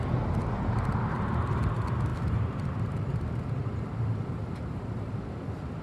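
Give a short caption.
City bus engine and road rumble heard inside the passenger cabin while driving, with a few sharp rattles or knocks.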